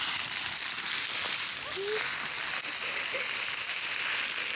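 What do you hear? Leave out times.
Water jets of a ground-level fountain spraying up and splashing back down onto the wet basin, a steady hiss of falling water.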